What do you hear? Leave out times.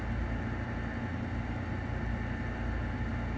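A steady low mechanical hum with a fainter hiss above it, even in level and unchanging.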